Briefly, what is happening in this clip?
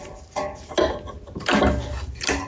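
Small metallic clicks and knocks as pliers work a lawnmower carburettor free of its throttle linkage and lift it off the engine. It is an irregular scatter of sharp ticks.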